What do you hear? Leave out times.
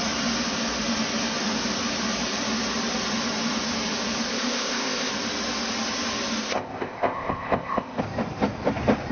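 Steam hissing steadily from the Ffestiniog Railway's George England saddle-tank locomotive Palmerston, slowly growing louder.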